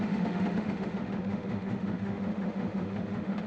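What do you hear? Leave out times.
Brother M343D overlocker running at speed, sewing a test seam through fabric on freshly set-up threading.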